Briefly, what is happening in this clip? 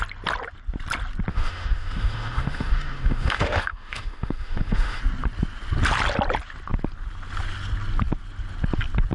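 Water splashing and sloshing against a sailing International Moth dinghy in irregular bursts, with a low steady drone underneath.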